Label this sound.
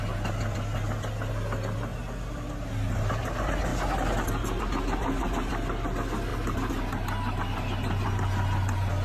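bulldozer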